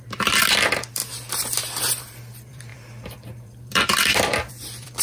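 Paper dollar bills rustling and crackling as they are handled and laid out, in two short bursts: one about half a second in, one about four seconds in.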